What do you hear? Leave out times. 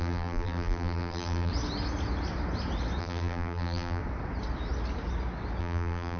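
Small birds chirping, many short calls scattered throughout, over a steady low outdoor rumble.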